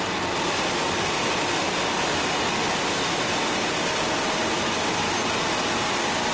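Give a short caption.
Fourdrinier paper machine running in production: a steady, dense mechanical noise from its motors, rolls and pumps, with faint humming tones underneath and no change in level.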